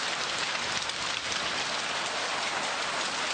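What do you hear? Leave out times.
Hailstorm: large hailstones and rain falling hard, a dense, steady hiss of countless impacts on roofs and ground, driven by gale-force wind.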